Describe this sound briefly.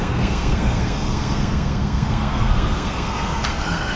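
Steady low rumble of wind on the microphone.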